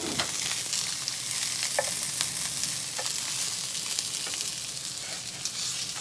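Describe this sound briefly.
Pork cartilage sizzling as it sears in a frying pan, with light clicks and knocks of chopsticks turning the pieces.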